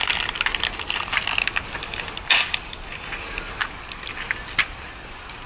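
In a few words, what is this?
plastic wrapper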